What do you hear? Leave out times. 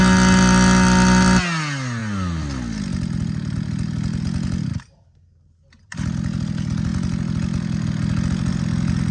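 A Mitsubishi TL23 23cc two-stroke brush cutter engine revving to high speed.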